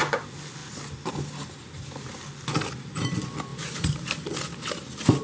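Hands kneading soft bun dough in a glass mixing bowl: faint, irregular squishing and patting, with one sharper knock a little past four and a half seconds in.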